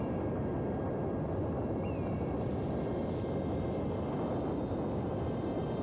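Homemade electric RC airplane in flight: a steady high whine from its brushless motor and propeller over a loud, even rushing of wind. The tone slides briefly down in pitch twice, near the start and about two seconds in.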